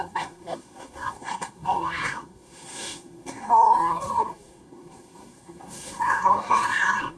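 Domestic cat vocalising: a run of short chirps, then longer wavering meows, and a long warbling, trilling call about five and a half seconds in.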